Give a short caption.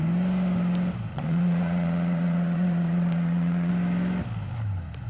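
Off-road 4x4's engine revving hard in repeated bursts as it works through deep mud.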